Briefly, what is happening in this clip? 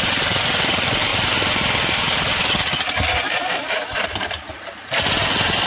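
Corded electric demolition hammer chiselling into rock in a steady, rapid hammering.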